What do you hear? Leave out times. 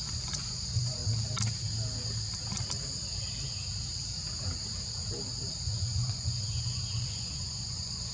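Steady insect chorus: a continuous high-pitched shrill drone on two pitches. Underneath, a low hum comes and goes, and a few sharp clicks stand out.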